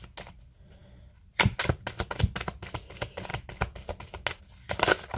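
Tarot deck being shuffled by hand: a quick run of soft card clicks and slaps that pauses for about a second near the start, then picks up again.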